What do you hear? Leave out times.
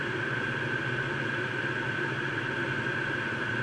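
Cockpit noise of a Learjet 35A in flight: a steady rush of airflow and its Garrett TFE731 turbofan engines, with a constant high whine over it.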